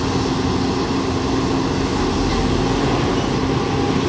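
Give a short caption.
Volvo crawler excavator's diesel engine running steadily with a constant hum as the machine digs and moves mud.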